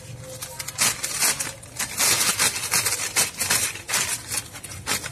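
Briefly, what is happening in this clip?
Crinkling and rustling of a black plastic polybag (plant-growing bag) being handled and pulled open, a run of sharp crackles in several bursts.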